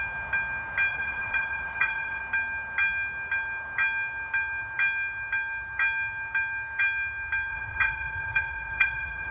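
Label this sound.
level crossing bell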